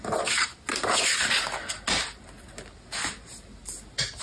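Sheets of card and thin metal cutting dies being slid and shuffled across a self-healing cutting mat: soft papery swishes, with one sharp click a little past one and a half seconds in.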